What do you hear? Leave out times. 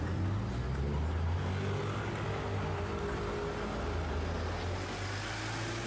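Diesel engine of a MAN single-deck city bus pulling away, its note rising and falling several times as the gearbox changes up, amid road traffic.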